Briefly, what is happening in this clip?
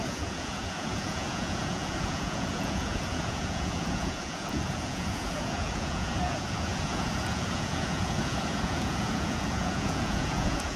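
Steady wash of surf breaking on the shore, with wind buffeting the microphone in a low, uneven rumble.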